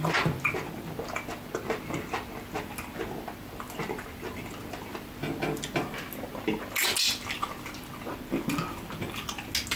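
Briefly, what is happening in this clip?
Mukbang eating sounds.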